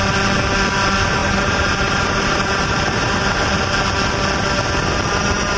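Yuneec Typhoon H hexacopter drone's motors and propellers whirring steadily as it hovers low and descends: a hum of several steady tones over a constant rush of air.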